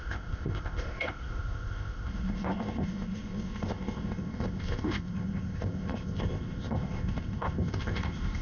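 A few clicks of F-clamps being handled, then, from about two seconds in, a hand chisel paring a reddish hardwood strip, each cut a short sharp snick, a dozen or so at irregular intervals.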